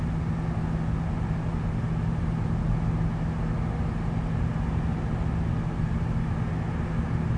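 Steady low hum and rumble of city background noise heard through window glass, with no single event standing out.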